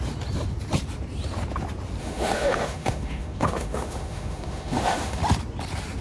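Rucksack fabric and kit rustling as gear is pulled out of a pack, with one sharp knock just under three and a half seconds in.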